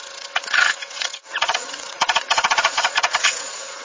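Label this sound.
wood chisel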